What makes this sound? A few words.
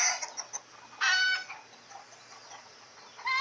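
chicken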